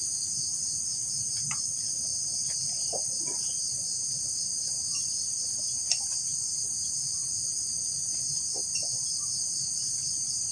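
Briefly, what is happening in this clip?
Steady high-pitched chorus of insects, typical of crickets, chirring without a break, with a few faint light ticks now and then.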